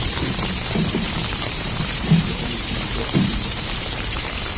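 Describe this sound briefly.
Steady rush of running water throughout.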